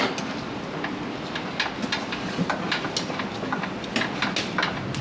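Irregular light clicks and taps of parts and tools being handled as a front suspension A-arm is worked into place on a side-by-side, growing more frequent toward the end.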